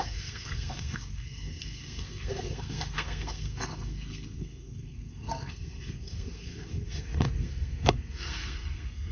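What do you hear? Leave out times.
Macaques calling in short, scattered sounds among clicks and rustles, over a steady low rumble.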